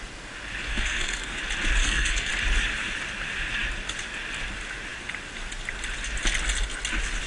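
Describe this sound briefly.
Canyon Torque FRX freeride mountain bike rolling fast down a dirt forest trail: tyres on dirt, chain and frame rattling with sharp clicks over bumps, and wind buffeting the helmet-mounted camera.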